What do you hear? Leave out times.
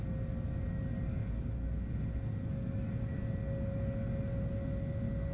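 Regional train running at steady speed, heard from the driver's cab.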